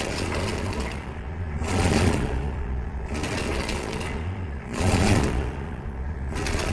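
Electric extrusion blow-moulding machine cycling through a dry test run. Its mould carriage and blow-pin heads shift with about five short hissing rushes roughly every second and a half, over a steady low hum.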